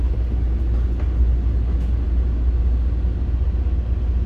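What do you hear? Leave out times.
Inside a moving passenger train car: the steady low rumble of the train running along the track, with a few faint ticks.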